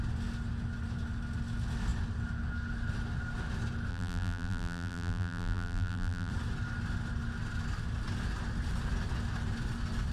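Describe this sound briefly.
GEU40 diesel-electric locomotive running at speed, heard from the cab: a steady, loud drone with a constant hum over an even low rumble.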